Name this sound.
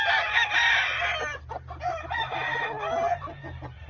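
rooster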